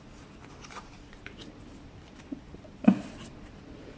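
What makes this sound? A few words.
sticker packet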